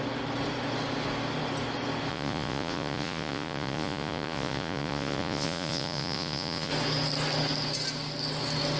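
Metal lathe running at low speed, about 95 RPM, while a 25/32-inch twist drill in the tailstock cuts into the spinning steel bar; a steady motor and gear hum, with a high cutting whine joining about five and a half seconds in.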